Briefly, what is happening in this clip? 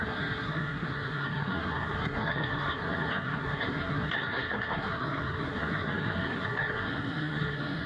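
2007 Hitachi ZX350LC-3 excavator's diesel engine running steadily as the machine swings its upper structure and works the boom and bucket, with frequent short metallic clanks and rattles.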